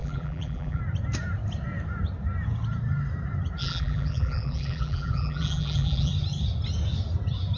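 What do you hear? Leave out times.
Birds calling.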